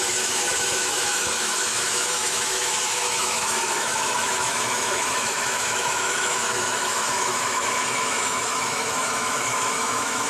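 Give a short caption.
Crane Plumbing toilet refilling after a flush: a steady hiss of water running into the tank, with a faint steady whine in it.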